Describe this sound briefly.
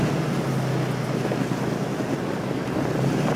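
A four-wheel-drive truck driving on a snow-covered logging road: its engine runs steadily, swelling and easing by turns, over the rushing noise of the tyres in the snow. Wind buffets the microphone.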